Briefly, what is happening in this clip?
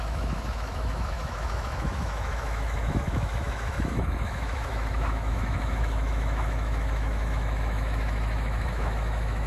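The Caterpillar diesel engine of an Ag-Chem Terra-Gator 1844 floater runs steadily throughout.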